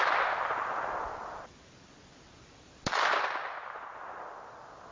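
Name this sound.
pistol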